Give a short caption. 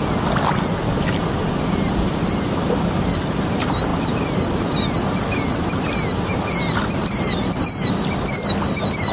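Birds chirping in quick runs of short, high, falling notes over the faint steady trickle of a shallow stream running over pebbles.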